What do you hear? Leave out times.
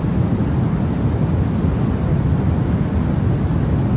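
Steady, loud white noise for soothing a crying baby, weighted toward the low end as a deep, even hiss with no changes.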